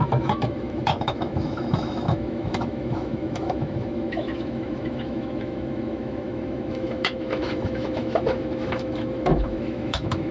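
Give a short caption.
Clicks and clatter of a backpacking canister stove and its pot being handled and fitted together.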